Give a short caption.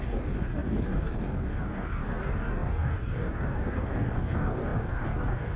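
Steady wind rush buffeting a racing cyclist's camera microphone at speed, with road noise underneath.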